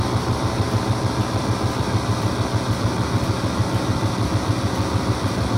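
A steady low mechanical hum with no other event standing out.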